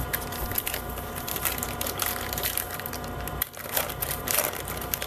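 Baseball trading card pack and cards being handled close to the microphone: irregular small crackles and clicks of the wrapper and card stock.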